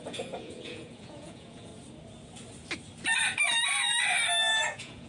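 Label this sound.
rooster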